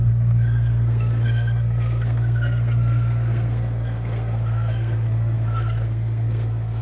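Small tourist train running with a steady low drone, with a high squeal that comes and goes, typical of wheels on a curving track.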